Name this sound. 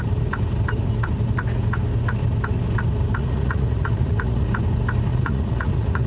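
turn signal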